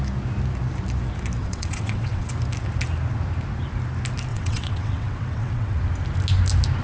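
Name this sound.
peanut shells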